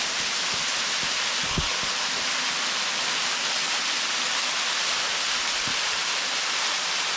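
Waterfall: a thin stream of water falling down a rock face and splashing into a pool, giving a steady, even rushing hiss. One light knock sounds about one and a half seconds in.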